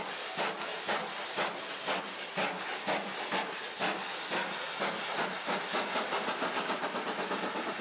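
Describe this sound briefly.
GWR Manor-class 4-6-0 No. 7812 Erlestoke Manor, a two-cylinder steam locomotive, working hard as it pulls a passenger train away. Its exhaust beats come in an even rhythm over a hiss of steam, quickening as it picks up speed.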